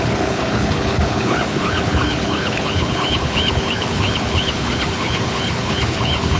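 A bird calling in a rapid series of short, repeated chirps, about three a second, starting about one and a half seconds in. Under it runs a faint steady hum and the wash of open water.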